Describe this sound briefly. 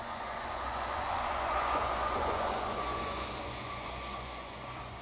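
A vehicle passing by on the street.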